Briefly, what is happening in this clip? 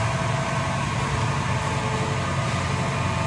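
Concrete mixer lorry's diesel engine running steadily, with a few scrapes and knocks of shovels and rakes working the wet concrete.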